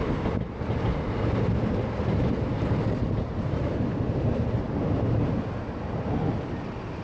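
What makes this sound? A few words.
truck engine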